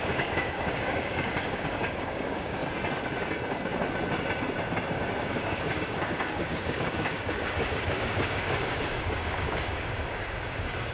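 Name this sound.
freight train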